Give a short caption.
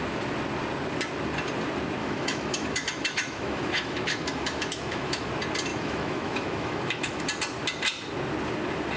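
Cordless drill boring out a steering knuckle's caliper bolt hole.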